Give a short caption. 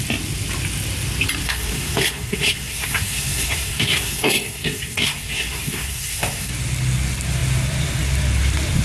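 Spices, dried chilies and lemongrass sizzling in hot oil in a stainless steel wok while a metal ladle stirs them, scraping and clinking against the wok.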